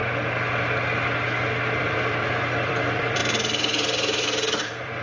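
Rikon 70-100 mini lathe running with a steady motor hum while a turning tool cuts the spinning blank of epoxy-soaked denim micarta. A louder, hissing scrape of the cut comes in about three and a half seconds in and eases off near five seconds.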